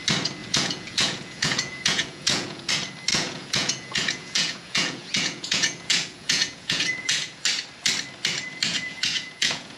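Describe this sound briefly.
A cleaver chopping steadily through an alligator gar's hard, armoured scale skin.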